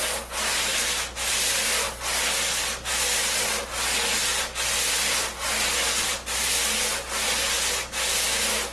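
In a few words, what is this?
sandpaper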